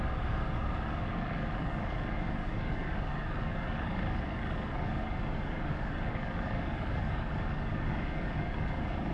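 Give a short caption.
Boat motor running steadily.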